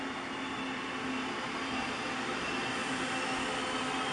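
Taiwan Railways diesel-electric locomotive R157 moving slowly in the station yard, its engine a steady drone, with high wheel squeal growing louder near the end.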